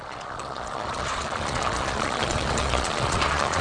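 Pot of macaroni and sausage in hot water boiling hard on high heat, a steady bubbling hiss that grows louder, while the pasta soaks up the water.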